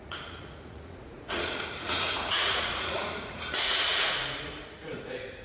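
Loaded Olympic barbell with bumper plates clattering and banging: three impacts about a second apart, the last the loudest, each followed by the metal bar and plates ringing as it dies away.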